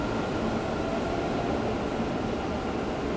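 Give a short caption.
Kintetsu commuter train running, heard inside the passenger car: a steady rumble of wheels and running gear.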